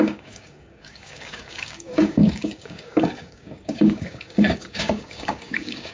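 Wet squelching of hands rubbing an oily herb-and-spice marinade into a whole raw chicken, heard as a string of separate squishes about every half second to a second.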